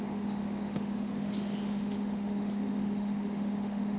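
Steady low mechanical hum at one pitch, with a few faint clicks from about the middle on.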